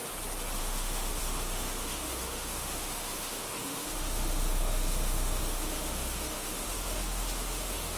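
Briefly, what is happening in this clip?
Steady rain hiss, with deep low rumbles swelling and fading several times.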